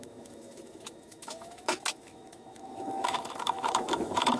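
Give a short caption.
Hand rivet gun setting pop rivets.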